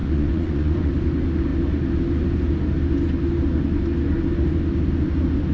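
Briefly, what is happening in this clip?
Cabin noise inside a Boeing 787-9 jetliner: a steady, loud low rumble of the twin turbofan engines and airflow at takeoff power.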